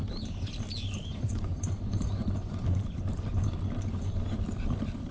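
Walking footsteps on pavement over a steady low rumble, with a few bird chirps in the first second or so.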